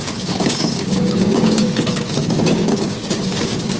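A crowd of racing pigeons jostling around a water drinker: wings flapping and feet and bodies scuffling on the loft floor, with low cooing mixed in.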